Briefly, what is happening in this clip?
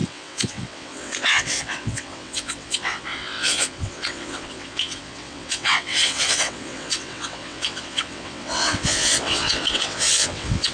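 Close-up eating sounds: a person chewing and smacking on grilled fish, with scattered clicks and crackles as the charred fish is picked apart by hand.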